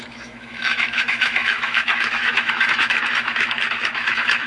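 A person drinking in big gulps from a large insulated water bottle, the liquid gurgling and being swallowed close to the microphone. It starts about a second in and stops near the end.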